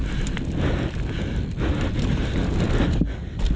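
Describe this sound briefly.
Wind buffeting an action camera's microphone as a Cube Stereo 150 full-suspension mountain bike descends a dry dirt singletrack fast. The tyres roll over loose dirt and stones, with frequent knocks and rattles from the bike over the rough ground.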